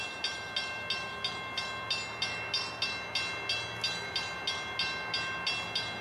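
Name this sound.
crossing bell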